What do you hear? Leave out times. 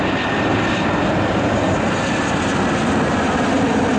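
Airbus A320 jet airliner on final approach.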